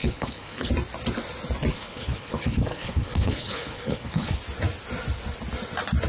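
Sussex Spaniel puppy scrabbling and rolling about on a rug and floor in hyperactive play, making irregular soft thumps and patters. The loudest knock comes about three and a half seconds in.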